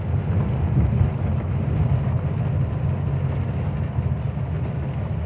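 Steady low drone of a truck's engine and road noise heard inside the cab while driving on a wet road.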